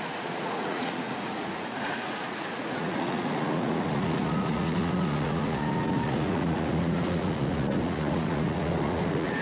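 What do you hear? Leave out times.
Sea waves washing and wind buffeting the microphone.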